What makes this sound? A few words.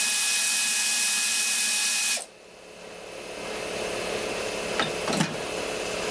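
air ratchet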